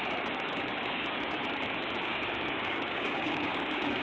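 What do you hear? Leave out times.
A long freight train of open wagons rolling past.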